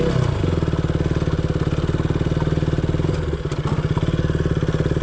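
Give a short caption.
KTM Duke single-cylinder motorcycle engine ridden slowly at low revs.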